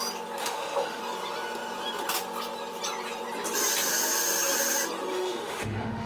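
Handling of sponge cake layers and a long cake knife on a wooden board with metal guide bars: a few light knocks and clicks, then a scraping hiss lasting over a second about four seconds in.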